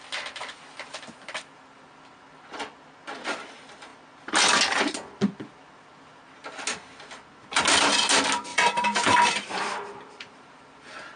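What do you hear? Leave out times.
A kitten's claws scratching and scrabbling at a cloth curtain and the side of a computer case.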